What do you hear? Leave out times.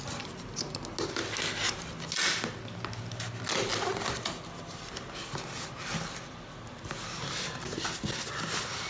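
Utility knife slicing and scraping through packing tape on a cardboard box, with rustling cardboard and scattered sharp clicks and taps as the box is handled.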